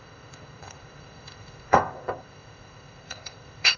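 Glass kitchenware handled on a counter: a few light clicks, a loud knock with a short ring about two seconds in followed by a smaller one, and a bright glassy clink near the end, as spices go into a glass blender jar and a small glass spice jar is handled.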